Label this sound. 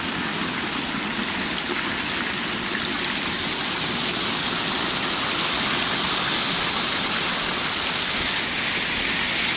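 waterfall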